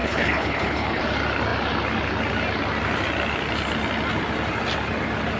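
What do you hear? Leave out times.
Railway locomotive running as it moves slowly past at close range: a steady low hum over a constant dense noise, holding the same level throughout.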